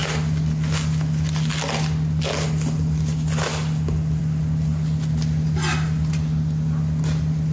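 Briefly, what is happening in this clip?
Clear plastic cling wrap crinkling and crackling in irregular bursts as it is peeled off an eggplant by hand, over a steady low hum.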